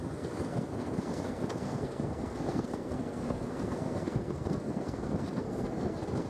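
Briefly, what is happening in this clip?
Diesel-hauled train running, a loud steady mix of engine and wheel-on-rail noise with a faint steady hum.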